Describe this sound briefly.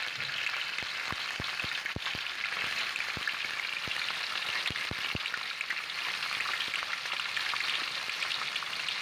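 A whole moonfish frying in hot oil in a wok: a loud, steady sizzle that comes in suddenly as the fish goes into the oil.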